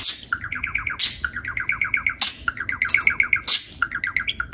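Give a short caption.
Two budgerigars chirping and chattering to each other.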